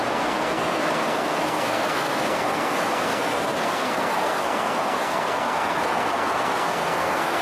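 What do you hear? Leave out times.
Steady, even rushing background noise with no distinct events; no train passes.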